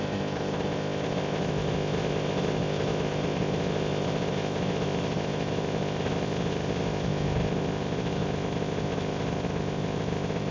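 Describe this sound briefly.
Honda EU2000i inverter generator's engine running under a load test.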